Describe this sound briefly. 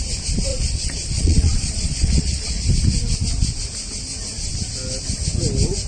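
Loud, steady chorus of cicadas, a high hiss with a fast even pulsing, over a low rumble.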